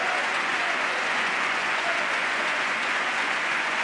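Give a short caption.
A large crowd applauding steadily, a sustained ovation, with a few faint voices in the mix.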